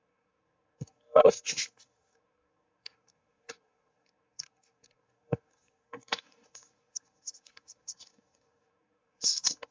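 Scattered clicks, taps and rustles of a microphone or device being handled on a video call, with dead silence between them. The loudest is a short cluster about one and a half seconds in, and another cluster comes near the end.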